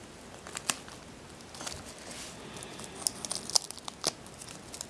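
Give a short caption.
A Garbage Pail Kids wax-paper pack wrapper is torn open and crinkled by hand.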